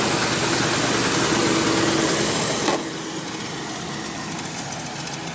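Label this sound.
car engine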